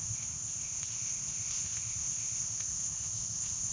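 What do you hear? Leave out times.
Steady outdoor background: an even high-pitched hiss over a low rumble, with faint small clicks scattered through.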